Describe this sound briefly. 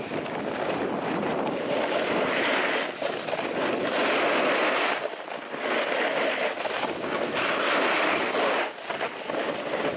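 Wind rushing over the microphone and the scrape and hiss of sliding down a groomed, hard-packed piste.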